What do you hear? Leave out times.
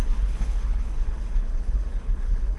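A car driving along a road, with a steady low rumble of engine and road noise.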